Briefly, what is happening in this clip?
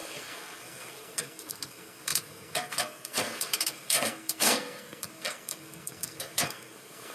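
Irregular metal clinks and knocks of cookware being handled around a camp wood stove.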